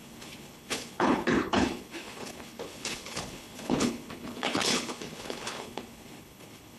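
A hard-shell briefcase full of cash being handled and its lid shut, heard as a series of sharp clacks and knocks with the loudest around the middle.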